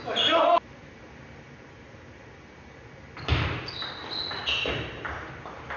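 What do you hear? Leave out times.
Table tennis rallies: a plastic ball pinging sharply off rubber bats and the table.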